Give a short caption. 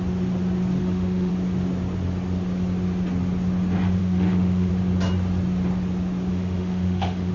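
Steady low machine hum, with a few light clicks and taps scattered through it.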